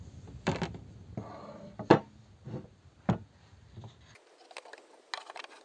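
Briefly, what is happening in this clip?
Wooden pallet boards knocking and clattering as they are handled, set down and slid against one another and a wooden cable-reel disc, in many sharp, irregular knocks and clicks.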